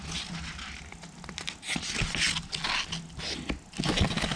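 Pages of a large picture book being turned and handled: faint paper rustling with a few short crackles, the loudest around two seconds in and again near the end.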